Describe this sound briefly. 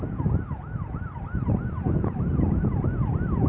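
Wind buffeting the microphone.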